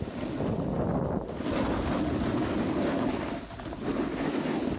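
Wind rushing over the microphone with the hiss and scrape of a snowboard sliding over packed snow during a run downhill, swelling and easing, with a brief lull a little before the end.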